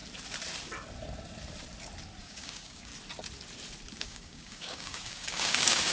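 Asian elephant feeding on a tree, pulling leafy branches down with its trunk: twigs snap in scattered cracks and leaves rustle. The loudest moment is a burst of rustling about five and a half seconds in, as a branch is dragged down.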